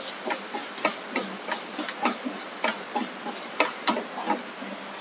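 Wooden spatula stirring grated coconut frying in coconut oil in a non-stick pan: irregular scraping taps against the pan over a faint steady hiss of frying, as the coconut is roasted until it browns.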